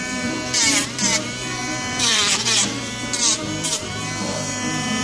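Electric rotary nail grinder running on its high setting with a steady whine. Several times its sanding drum is pressed to a dog's thick nail, adding a short gritty rasp and pulling the motor's pitch down as it files the nail back.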